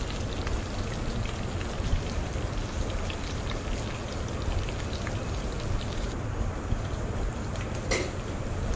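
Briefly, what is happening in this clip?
Food frying in hot oil in a pan: a steady sizzle, with a few sharp clicks scattered through it.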